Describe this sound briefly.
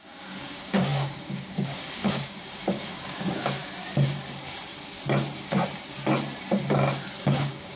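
Egg and chopped vegetables sizzling in oil in a non-stick frying pan while a spatula stirs them, with frequent sharp taps and scrapes of the spatula against the pan.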